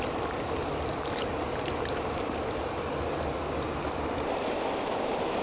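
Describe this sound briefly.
Steady rushing of a fast-flowing river.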